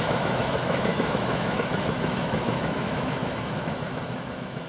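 Freight train of empty car-carrier wagons running past on the track, the noise dying away over the last second or so as the end of the train draws off.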